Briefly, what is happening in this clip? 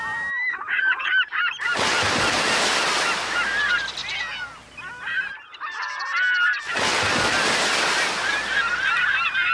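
Surf breaking on a beach.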